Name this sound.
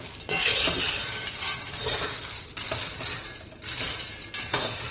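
stirring pot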